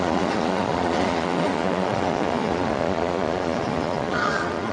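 Steady rumbling background noise, with a brief high squeak near the end.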